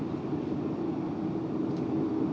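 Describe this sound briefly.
A steady mechanical hum, slightly wavering in pitch.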